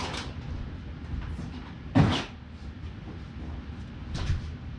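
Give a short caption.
Irregular metal clunks and knocks of tools and parts against the car's front steering and suspension as a part is worked loose, about five in all.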